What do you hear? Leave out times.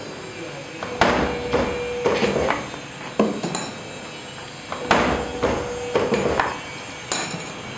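Automatic wire-straightening, cutting and bending machine for scaffolding G pins running in steady cycles.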